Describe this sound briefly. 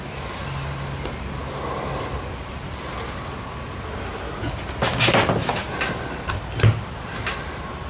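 Wooden boards handled by hand on a workbench: quiet scrapes and a few light knocks as a glued side piece is set in place.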